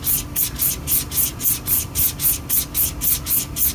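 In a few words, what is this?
razor strop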